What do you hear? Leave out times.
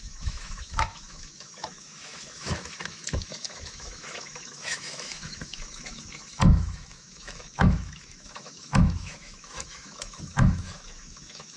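A large knife chopping a whole chicken into pieces on a wooden chopping board: about fifteen sharp, irregular chops with a dull thud, with a quieter stretch early on. Underneath, water runs steadily from a hose into a plastic basin.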